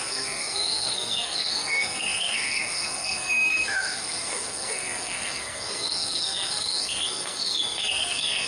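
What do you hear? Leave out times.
A steady, high-pitched chorus of insects.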